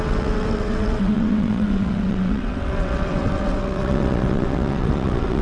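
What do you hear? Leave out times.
Kawasaki Z800's inline-four engine through an Akrapovic exhaust, pulling under load at speed. Its note climbs slowly.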